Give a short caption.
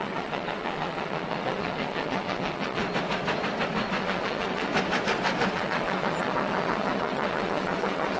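Two steam locomotives working hard side by side, their exhaust beats a rapid, even chuffing that grows steadily louder as they approach. The rumble of the trains rolling on the rails builds under it.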